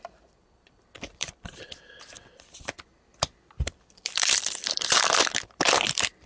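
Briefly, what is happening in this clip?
Foil wrapper of an Upper Deck Ice hockey card pack being torn open and crinkled.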